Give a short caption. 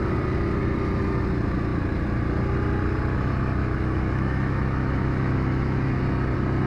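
Yamaha Grizzly ATV's single-cylinder four-stroke engine running steadily at trail speed, heard on board while riding a rough, rutted dirt trail.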